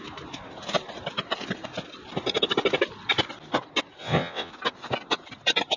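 Rake and shovel scraping and knocking on dirt and concrete while clearing garden debris: an irregular run of short scrapes and knocks, busiest about two and a half seconds in.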